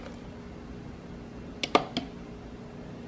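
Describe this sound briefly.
Tableware clinking and knocking in a few short, sharp strikes.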